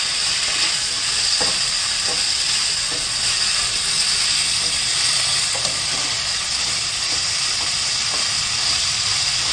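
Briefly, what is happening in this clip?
Chopped vegetables sizzling in oil in a pan while a wooden spatula stirs them, a steady frying hiss with a few soft taps and scrapes of the spatula.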